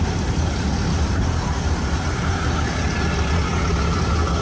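Tow truck's engine idling: a steady low hum.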